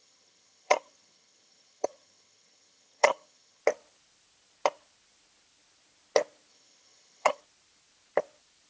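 Computer mouse clicking, about eight short, separate clicks at uneven intervals, over near silence.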